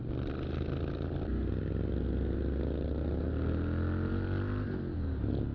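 Triumph Street Scrambler 900's parallel-twin engine running through a Zard exhaust, pulling hard under acceleration. About one and a half seconds in, its pitch starts climbing steadily for some three seconds, then falls away sharply about five seconds in.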